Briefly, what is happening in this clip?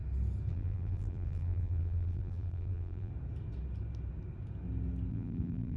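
Low, steady background rumble with a few faint light clicks.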